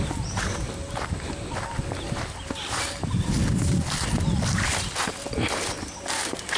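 Footsteps through dry grass and dead brush, with irregular crackles of stems and leaves throughout.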